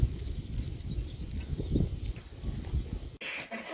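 Outdoor wind buffeting the microphone: an irregular low rumble with uneven gusty bumps. It cuts off suddenly near the end, leaving quiet room tone.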